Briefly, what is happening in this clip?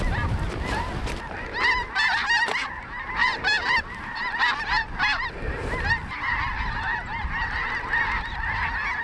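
A large flock of snow geese calling: a dense, unbroken din of high, yelping honks from many birds at once.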